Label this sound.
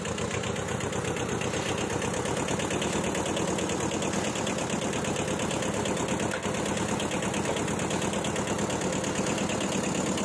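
tractor engine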